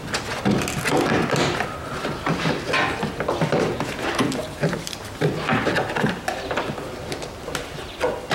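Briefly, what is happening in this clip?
Plastic windshield cowl panel being pried and pulled off its seal by hand and screwdriver: irregular plastic clicks, knocks and scraping.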